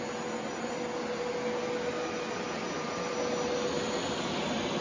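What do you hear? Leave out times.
Hoover TurboScrub carpet washer running steadily while it shampoos a rug: a continuous suction-motor whine and hiss.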